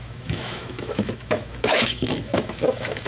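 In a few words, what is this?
card pack wrapper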